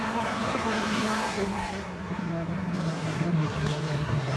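Thunderstock stock cars racing past on a dirt oval, engines running hard. Each car's pitch drops as it goes by, over the steady drone of the rest of the field.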